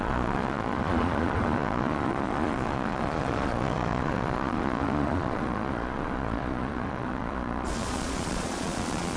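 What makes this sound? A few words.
ambulance siren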